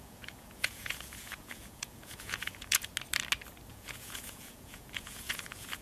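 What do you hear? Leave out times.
Plastic Rubik's Cube being turned quickly by hand, an irregular run of clicks and scrapes as its layers rotate.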